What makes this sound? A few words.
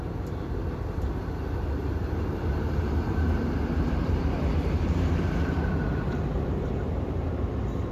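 diesel locomotive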